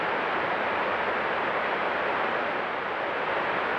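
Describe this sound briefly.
Steady rushing of a stream running over rocks, with two brief dips in level.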